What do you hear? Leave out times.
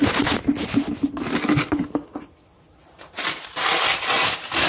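Rustling and handling noises.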